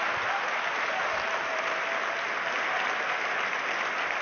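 Large auditorium audience applauding steadily.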